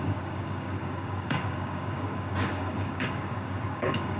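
Kitchen tongs clicking and tapping while picking up baked meatballs from a baking pan: a handful of sharp, separate clicks about a second apart, two of them close together near the end.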